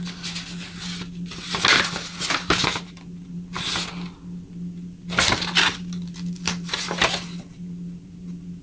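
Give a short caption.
Paper or plastic packaging being handled.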